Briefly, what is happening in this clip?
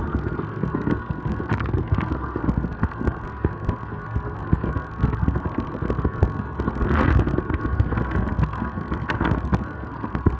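Road bicycle riding at speed: wind buffeting the microphone and tyres humming on the road, with occasional knocks from the bike or the road surface.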